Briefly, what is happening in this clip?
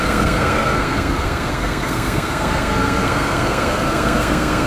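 Honda motorcycle engine running steadily under way at fairly even revs, with wind rumbling on the microphone.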